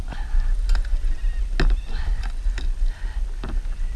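Wind rumbling on an action camera's microphone on a sea kayak, with water sloshing against the hull. A handful of sharp knocks come at irregular intervals.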